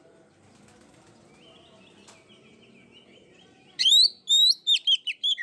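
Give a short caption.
Oriental magpie-robin (kacer poci) singing.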